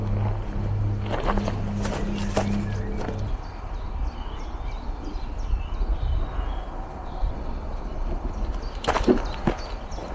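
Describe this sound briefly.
Footsteps on rough ground and scattered knocks and rustles as belongings are handled and lifted out of a van.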